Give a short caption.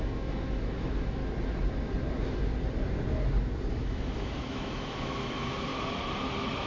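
Washington Metro train running: a loud rumble with clacks and knocks from the wheels for about half the time.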